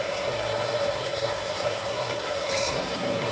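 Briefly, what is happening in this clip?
Tronxy XY2 Pro 3D printer auto-levelling.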